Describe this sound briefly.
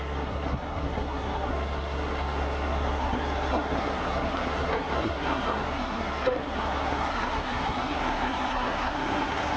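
2016 Peterbilt 389 truck tractor's diesel engine idling steadily.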